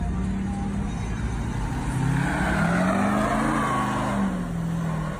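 Pickup truck doing a burnout: the engine revs hard while the rear tyres spin on the pavement. The engine pitch climbs and the tyre noise swells to its loudest about three to four seconds in, then eases off.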